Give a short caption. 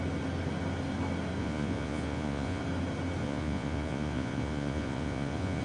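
Steady low hum with a faint hiss: room tone from the recording, with no other sound.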